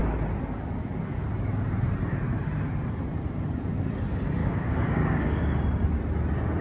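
Street traffic: motor vehicles running and passing, a steady low rumble that swells a couple of times.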